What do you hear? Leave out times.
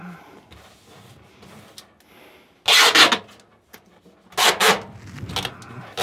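Rigid metal dryer vent duct rattling and scraping as an elbow is twisted into place.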